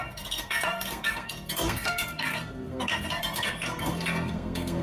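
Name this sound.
dog bowl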